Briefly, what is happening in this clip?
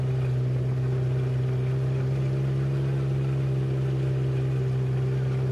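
Vehicle engine running steadily at one pitch under load as it climbs a steep vineyard row.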